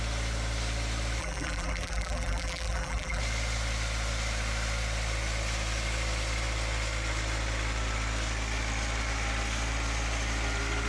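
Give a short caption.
John Deere 2025R compact tractor's three-cylinder diesel engine running at a steady speed as the tractor drives.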